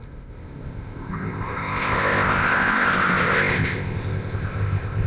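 A motor vehicle passing by, its engine and tyre noise swelling to a peak and fading away over about three seconds.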